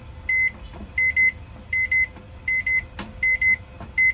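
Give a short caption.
Whirlpool MWX303 ES microwave oven's control beeper giving one short, high beep for each press of a touch-panel key, about twenty beeps at uneven intervals. Each key of the repaired touch panel is registering.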